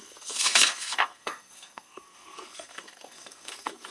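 Cardboard box packaging handled by hand: a louder scraping rustle about half a second in, then light taps and soft rustles of cardboard and plastic.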